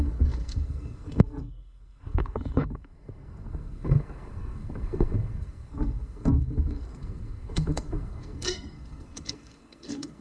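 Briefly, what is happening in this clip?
Handling noise as a piece of fiberglass cloth is trimmed to size.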